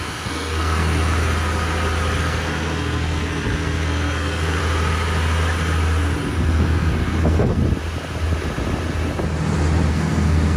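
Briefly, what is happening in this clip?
Wind buffeting the microphone and water rushing past a sportfishing boat under way.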